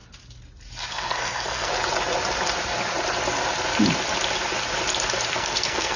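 Hot oil in a frying pan sizzling as a whole cauliflower coated in besan batter and breadcrumbs is set into it. After about a second of quiet the sizzle starts and then runs steadily, with many small crackling pops.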